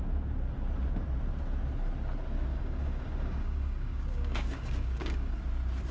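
Charter fishing boat's engine running with a steady low rumble. A few sharp knocks about four to five seconds in as fish are put into a cooler.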